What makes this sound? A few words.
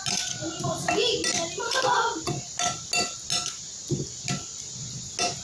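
spoon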